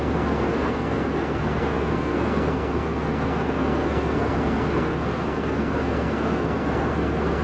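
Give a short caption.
Steady drone of the car ferry's machinery heard from its open upper deck: a constant low hum with a few steady low tones under a broad rush of noise, unchanging throughout.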